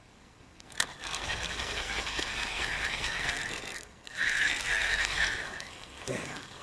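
Spinning reel being cranked to retrieve line, a steady whirring rattle that starts just after a single sharp click about a second in. It breaks off briefly about four seconds in, then resumes louder with about four regular pulses a second, one per turn of the handle, before easing off.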